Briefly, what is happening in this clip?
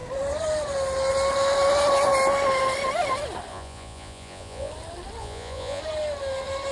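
Brushless electric motor of a 19-inch RC water bobber speedboat with a 4,000 kV motor, whining as it runs on the water, its pitch and loudness rising and falling again and again as the throttle and distance change over several passes.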